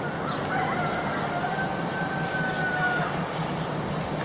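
A Fokker 70 jet airliner landing at a distance: a faint engine whine that slides slowly down in pitch, over a low rumble. A steady high-pitched insect buzz is the loudest sound throughout.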